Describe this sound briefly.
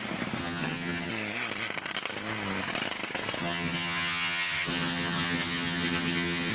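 Mitsubishi Lancer Evo IX Group N rally car's turbocharged four-cylinder engine driven hard, its pitch climbing and falling again and again through gear changes and lifts.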